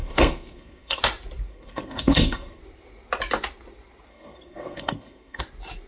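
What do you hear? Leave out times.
A uPVC window bead being levered off the frame with a putty knife.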